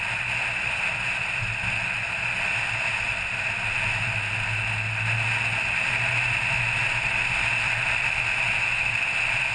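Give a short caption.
Car driving at a steady cruising speed: an even rush of wind and road noise over a low, steady engine drone.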